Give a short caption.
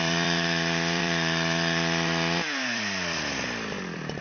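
Two-stroke chainsaw at full throttle ripping lengthwise through a spruce log to free a slab.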